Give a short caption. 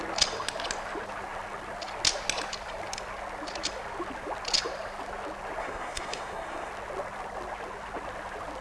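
Steady rushing of flowing river water.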